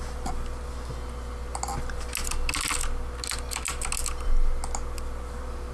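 Loud computer keyboard typing: a quick run of keystrokes starting about one and a half seconds in, followed by a dull thump, over a faint steady hum.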